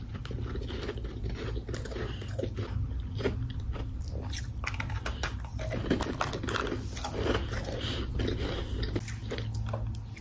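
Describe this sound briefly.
Person biting and chewing crunchy, powdery ice chunks: a continuous run of crisp crunches and crackles.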